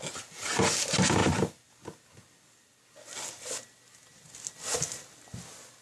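DVD box-set packaging being handled: a loud scraping slide about half a second in, then softer rustles and a brief soft knock near the end.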